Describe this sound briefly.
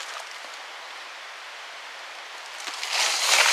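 Footsteps through dry leaves and undergrowth, with brush rustling, in uneven bursts.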